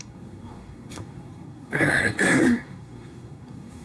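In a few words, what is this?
throat clearing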